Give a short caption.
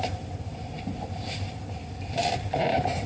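Handling noises from a tissue box being picked up and moved.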